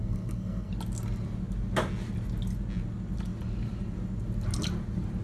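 Soft wet squishing of a hand rubbing a blended spice marinade into thin raw chicken slices in a ceramic bowl, with two sharper clicks, about one and a half seconds in and about four and a half seconds in. A steady low hum runs underneath.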